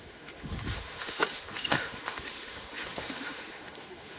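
Wind rumbling on the microphone, with a few sharp clicks and taps between one and two and a half seconds in.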